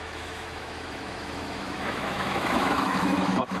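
Waldbahn Regio-Shuttle diesel railcar approaching and pulling in alongside, its engine drone growing louder from about halfway through.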